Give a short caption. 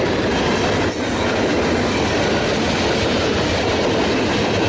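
Steel wheels of a long train of coal hopper cars rolling past on the rails: a steady, loud rolling noise.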